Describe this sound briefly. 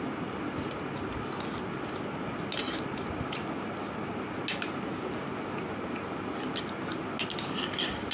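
Metal forks tapping and scraping against a plate of pasta, as scattered sharp clinks at uneven intervals, over a steady low hiss.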